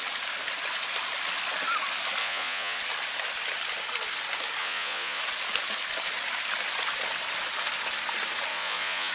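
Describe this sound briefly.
Steady rush of water from a spout pouring into a shallow fountain pool, with splashing from a dog wading through the water.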